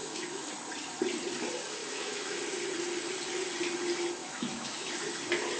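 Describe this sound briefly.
Tap running into a bathroom sink, with small splashes as water is scooped onto the face to rinse it after a shave.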